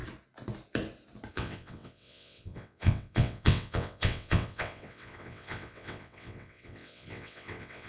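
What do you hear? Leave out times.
Wire whisk beating stiff pancake batter in a glass bowl, with milk being worked in.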